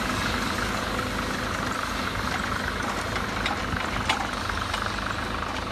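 International Harvester 7288 2+2 tractor's diesel engine running steadily under load as it pulls a moldboard plow, with a few faint clicks.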